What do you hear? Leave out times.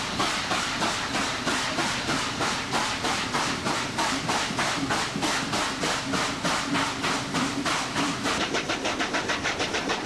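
Steam locomotive working hard on a grade, its exhaust beating fast and evenly with a hiss of steam.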